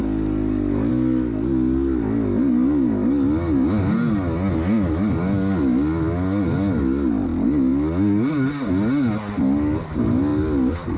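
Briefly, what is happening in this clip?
Two-stroke enduro motorcycle engine revving up and down continuously as it is ridden over rough ground, the pitch rising and falling with each throttle blip.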